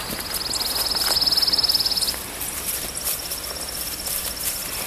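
A high, rapid trill from a wild animal, strong for about the first two seconds and then carrying on fainter and a little higher in pitch.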